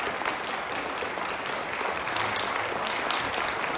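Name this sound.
applause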